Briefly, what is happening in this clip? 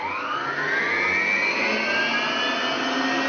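Cookplus 1001 Quick Chef 1000 W stand mixer's motor run on the pulse setting, whisk turning in an empty bowl.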